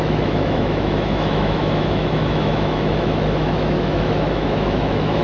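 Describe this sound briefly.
Cessna 172's piston engine and propeller heard from inside the cabin: a steady drone with a constant low hum, holding one level.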